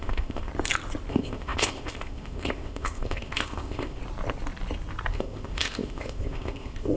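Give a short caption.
Close-miked chewing and biting of a baked cheese-filled pastry: wet mouth sounds with constant small crackles, and a few louder crunches.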